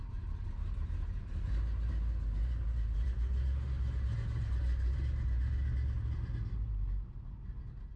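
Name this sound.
truck engine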